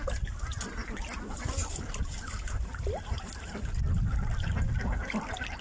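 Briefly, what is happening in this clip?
Muscovy duck dabbling and drinking in a tub of water: splashing and trickling water with irregular low rumbling surges.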